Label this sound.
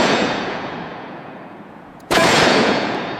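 revolver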